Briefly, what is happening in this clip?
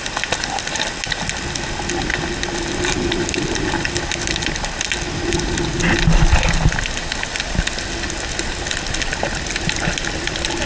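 Underwater ambience on a shallow coral reef, heard through an action camera's waterproof housing: a dull, even hiss with scattered sharp clicks and crackles.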